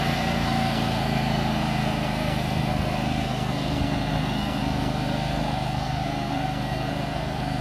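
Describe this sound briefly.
Small engine of a Max six-wheel amphibious ATV running steadily as the vehicle drives through pond water, its wheels churning a wake.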